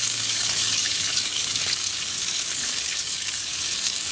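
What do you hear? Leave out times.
Meat frying in butter in a 9-inch cast-iron skillet.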